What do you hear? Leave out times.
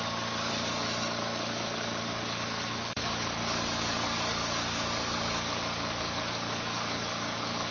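Diesel engine of a hot-water pressure washer running steadily, just after being started.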